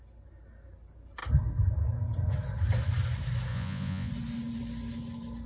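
A primary AC sump pump switches on suddenly about a second in, running on marine-battery power through a 1500-watt inverter-charger during a simulated power outage. Its motor hums steadily while water rushes out through the pump.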